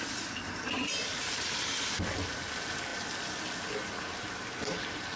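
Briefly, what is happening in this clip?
Water at a rolling boil in a stainless steel pot, a steady bubbling hiss, with a few clinks and knocks of the metal lid and pan as whole courgettes are lowered in.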